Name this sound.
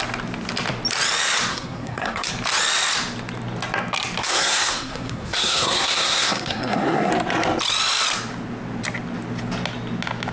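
impact driver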